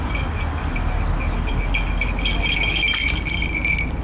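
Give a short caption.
Small metal falconry bells on a bird of prey's legs jingling as it flies in and lands on a post perch.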